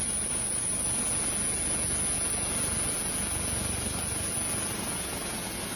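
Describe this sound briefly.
Steady helicopter engine and rotor noise throughout.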